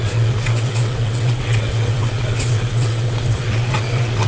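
A steady low hum, with faint light clicks of wooden chopsticks against a paper ramen bowl now and then.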